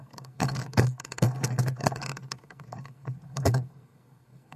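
A handful of knocks and rattles as a small 3 hp Evinrude outboard motor is handled on the dinghy's transom, its clamps and housing clattering.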